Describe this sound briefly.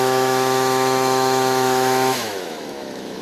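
Handheld leaf blower running at full speed with a steady whine.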